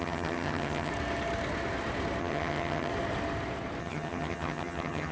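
Tractor engines running as tractors pull trailers slowly past: first a vintage tractor towing a small wagon, then, after a change about four seconds in, a modern tractor towing a passenger trailer, with a faint regular ticking.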